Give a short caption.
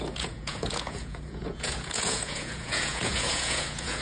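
Small plastic Lego bricks clicking and clattering as they are handled and pressed together or pried apart, with a few sharp clicks.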